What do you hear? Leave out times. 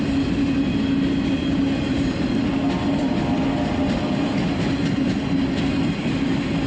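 Freight train's loaded flatcars rolling past, a loud, steady rumble of steel wheels on rail.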